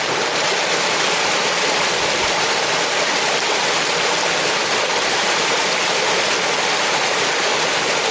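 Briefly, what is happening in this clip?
Shallow stream water running steadily over a riffle and swirling past a tree trunk: a constant, even rush that sits mostly in the high range.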